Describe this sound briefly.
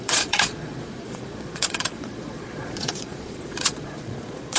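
Rubber fuel hose being cut to length with hand cutters: a series of short, sharp clicks and snips.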